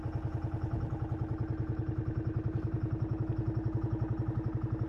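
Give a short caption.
Small boat engine running steadily, with a fast, even beat of firing strokes.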